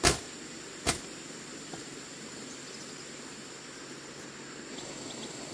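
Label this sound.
door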